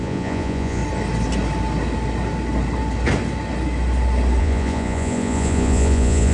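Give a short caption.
Diesel train passing close by at a level crossing, its wheels clattering over the rails.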